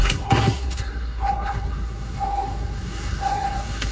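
2017 Honda Pilot's 3.5-litre V6 just started, swelling briefly at the start and then idling steadily, heard from inside the cabin. Over it a dashboard warning chime beeps four times, about once a second.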